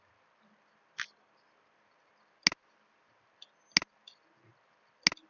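Computer mouse button clicking: three sharp clicks about a second and a quarter apart, each a quick press-and-release double, with a softer click just over a second in.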